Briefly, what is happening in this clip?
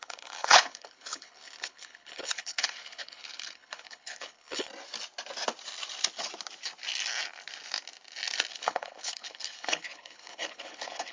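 Cardboard toy box and clear plastic packaging handled by hand as an action figure is unboxed.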